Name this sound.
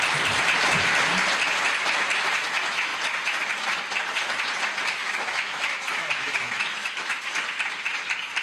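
applause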